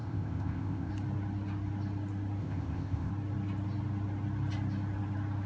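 Steady low hum, with faint, irregular small ticks from a metal crochet hook working yarn through stitches.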